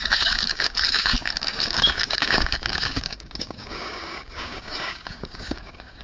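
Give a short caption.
Yu-Gi-Oh! trading cards being flipped through and slid against one another by hand: a run of quick slides and light taps.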